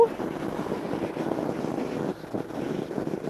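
Fat bike's wide knobby tyres rolling over crusted snow on lake ice: a steady, grainy noise, with some wind on the microphone.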